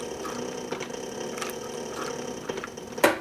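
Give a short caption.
Heavy-duty leather sewing machine stitching through a thick leather belt: motor hum under rapid needle clatter.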